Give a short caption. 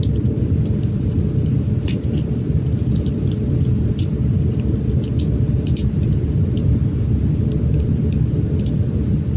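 A Rubik's Cube being turned by hand: faint, irregular clicks as its layers are twisted, over a steady low background hum.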